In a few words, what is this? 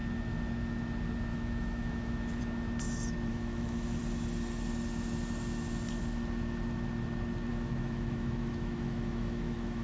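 machine hum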